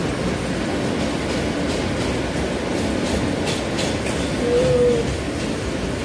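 New York City subway J train running on elevated track, heard from inside the car: a steady rumble of wheels on rails. A few clicks come near the middle, and a brief whine about four and a half seconds in.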